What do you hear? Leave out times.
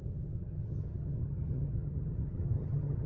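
Car being driven, heard from inside.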